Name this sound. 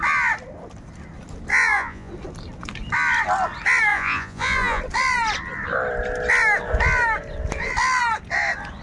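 crow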